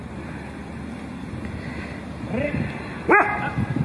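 A dog barks once, short and sharp, about three and a half seconds in, with a fainter call just before it.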